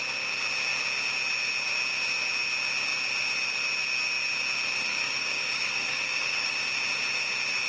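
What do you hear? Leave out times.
2003 Ford 6.0L PowerStroke V8 turbodiesel running steadily at cold-start high idle, heard at the tailpipe. A steady, high-pitched turbo whistle sits over the exhaust note.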